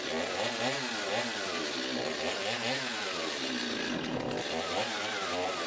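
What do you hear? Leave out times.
Stihl MS250 chainsaw's two-stroke engine running on its test run after a carburetor rebuild.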